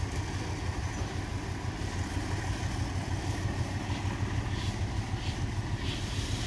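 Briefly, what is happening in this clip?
Heritage passenger train rolling past, with a steady rumble and clicking of carriage wheels over the rails.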